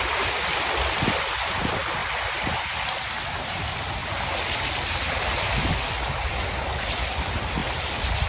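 Wind buffeting a phone's microphone on a pickup truck moving through floodwater, over a steady low rumble with a few brief low thumps.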